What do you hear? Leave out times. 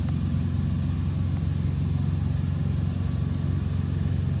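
An engine idling: a steady low hum that holds at one level and pitch throughout.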